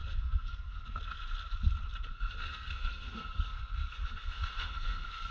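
Two dogs paddling and splashing through shallow lake water, with small irregular splashes over a low wind rumble on the microphone and a steady high tone.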